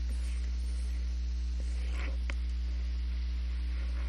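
Low, steady electrical mains hum on the audio line, with a few faint clicks.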